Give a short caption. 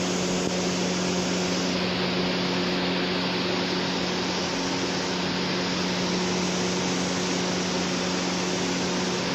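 Steady whooshing drone of a running machine, with a low steady hum underneath.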